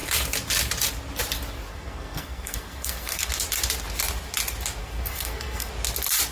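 Small clear plastic bag crinkling as it is handled and pulled open by hand: an irregular run of short, sharp crackles, loudest near the end.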